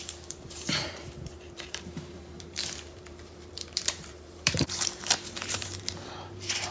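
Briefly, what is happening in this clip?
Mini KitKat wrapper being torn open and crinkled by hand, in scattered short crackles.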